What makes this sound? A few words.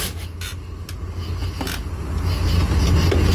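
power tool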